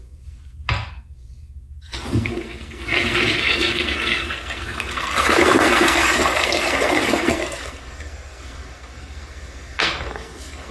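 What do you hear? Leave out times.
A Proflo Jerrit tank-type toilet flushing.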